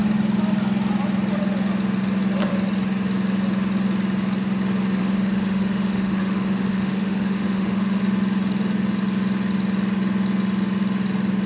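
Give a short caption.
A fire engine's engine running with a steady, even drone, with two brief clicks.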